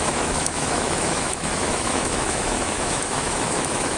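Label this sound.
rain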